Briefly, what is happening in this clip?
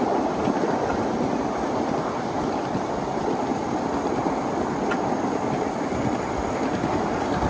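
A 1/8-scale live steam train running along its track: a steady rumble with wheels clattering on the rails.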